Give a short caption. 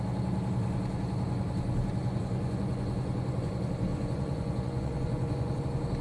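JR Hokkaido KiHa 40 diesel railcar's engine running with a steady drone that slowly grows louder.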